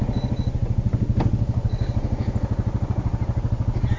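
Low, steady throb of an idling engine, pulsing about ten times a second, with a single sharp click about one and a half seconds in.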